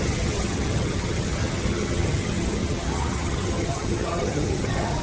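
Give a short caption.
Steady rushing noise of wind on the microphone, with faint voices in the background.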